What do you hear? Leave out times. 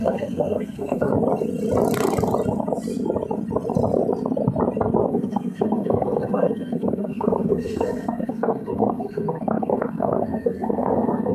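Road and cabin noise inside a moving car, with a continual irregular rattling and scraping, as picked up by a dashboard-mounted phone.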